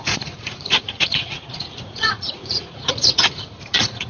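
Scattered light metallic clicks and taps as the chain-mesh bumper frame and a stick-welding electrode holder are handled and set against the joint, with a few sharper clicks near the end.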